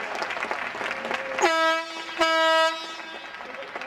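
Crowd applause in an arena, cut through about halfway by two loud blasts of a horn on one steady note, the second blast longer than the first.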